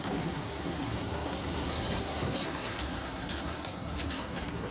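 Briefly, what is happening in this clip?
Steady low outdoor rumble with scattered light clicks, no speech.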